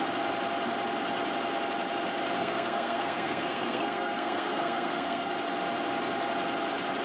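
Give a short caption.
Metal lathe running under power while a carbide insert tool takes a roughing cut along a steel gearbox shaft turning between chuck and live centre. The sound is a steady machine hum with one strong tone, unchanging throughout.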